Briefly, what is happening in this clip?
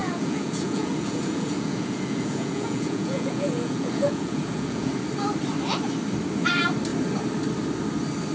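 Steady running rumble of a Class 450 Desiro electric multiple unit heard from inside the carriage.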